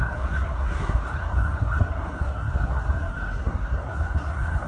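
A siren with a fast rising-and-falling yelp, about two and a half sweeps a second, over wind rumble on the microphone.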